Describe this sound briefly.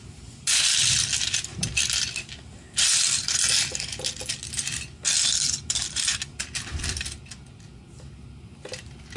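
Loose plastic LEGO pieces clicking and clattering against each other as a hand rummages through and spreads out a pile of them.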